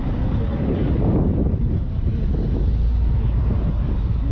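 Wind buffeting the microphone as a steady, fluctuating low rumble, with faint crowd voices beneath it.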